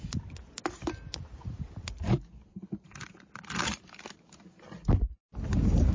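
Potato chunks clattering into a hot, oiled cast iron skillet, then a plastic zip-top bag rustling. After a brief break, a wooden spatula stirs and scrapes the potatoes around the cast iron skillet.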